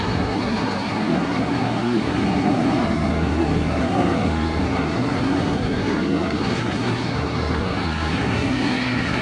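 Corded Chicago Electric reciprocating saw running steadily as its blade cuts through the plastic wall of a chemical tote.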